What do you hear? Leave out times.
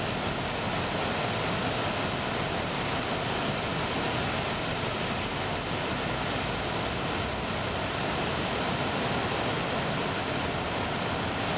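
Large river rapids rushing and churning over rock ledges, where the fast flow breaks into a hydraulic jump, a big standing wave of whitewater. The sound is a steady, unbroken rush of water.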